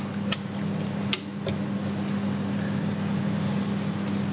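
Steady low electrical-sounding hum with a hiss over it, the background noise of the room and recording, with a few faint clicks in the first two seconds.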